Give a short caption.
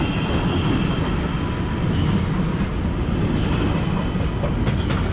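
Electric passenger trains rolling slowly past close by: a steady rumble of wheels on rail, with faint high wheel squeal coming and going and a few clicks.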